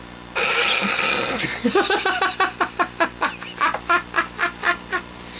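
A man bursting into loud, cackling laughter after his own joke's punchline: a breathy outburst about half a second in, then a run of rapid ha-ha pulses, about four or five a second, dying away near the end.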